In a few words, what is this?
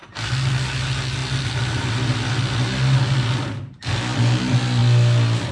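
power ratchet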